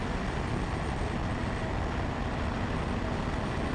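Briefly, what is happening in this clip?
Wind rushing over a motorcycle rider's helmet microphone with the engine running underneath, its pitch drifting slowly up and down at moderate, traffic-limited speed.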